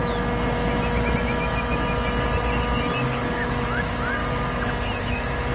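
Heavy tipper truck's diesel engine running steadily while its hydraulic body tips a load of sand, with a few bird chirps over it.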